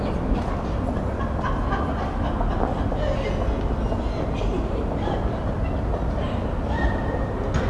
brüsseler platz - autumn
brüsseler platz, autumn, cold, almost freezing, people pass quickly, steps, summer's gone